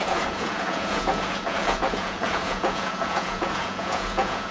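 Steering of a homemade snowmobile turned back and forth by its handlebar: the steering linkage and ski suspension joints give many small irregular metal clicks and rattles. A steady electrical hum runs underneath.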